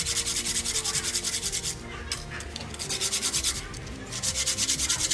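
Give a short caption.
A small piece of brass handle-scale stock rubbed back and forth by hand on a sheet of sandpaper: fast, rhythmic scratching strokes in several runs.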